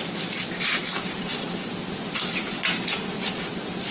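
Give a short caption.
Scissors cutting paper.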